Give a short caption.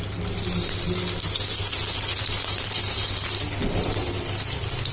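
Masala-coated seer fish steaks shallow-frying in hot oil in a frying pan: a steady sizzle with fine crackles, as more steaks are laid into the oil one at a time.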